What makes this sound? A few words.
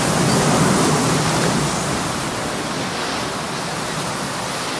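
wind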